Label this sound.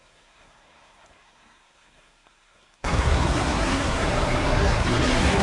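water torrent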